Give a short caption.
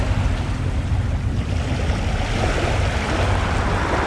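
Night street ambience: a steady wash of traffic noise from passing cars and scooters.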